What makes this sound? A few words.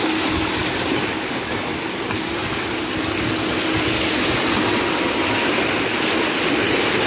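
waves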